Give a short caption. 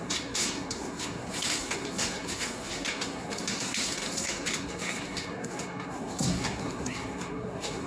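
Australian Labradoodle puppies, four weeks old, moving about on newspaper and bedding.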